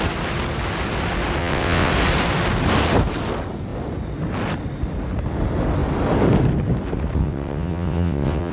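Wind buffeting the microphone of a moving motorcycle, the rush rising and easing, with the motorcycle's engine faintly running underneath.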